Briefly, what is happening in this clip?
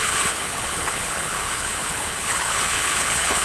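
Sawmill band saw running and cutting black acacia log into boards: a steady loud hiss with the motor underneath.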